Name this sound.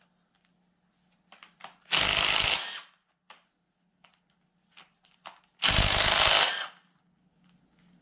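impact wrench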